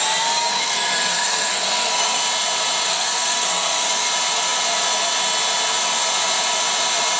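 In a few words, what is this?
air pump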